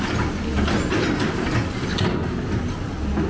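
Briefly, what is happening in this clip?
Large excavator at work: its diesel engine runs steadily under metallic clanking and scraping.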